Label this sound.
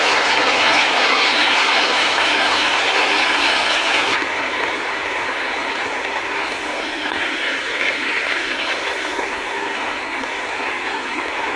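sizzling food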